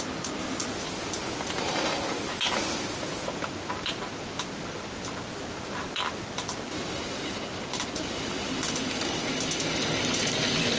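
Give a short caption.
N scale model diesel locomotive running on the layout's track.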